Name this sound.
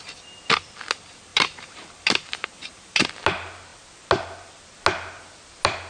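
shovel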